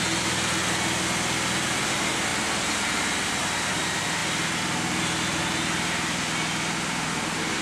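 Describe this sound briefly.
Machinery running steadily: an even hiss with a low hum under it, and no breaks.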